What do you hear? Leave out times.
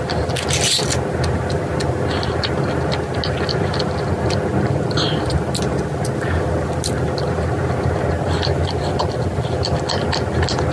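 A person eating.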